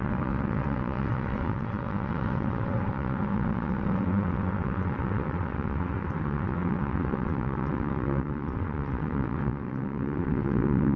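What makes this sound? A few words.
jet aircraft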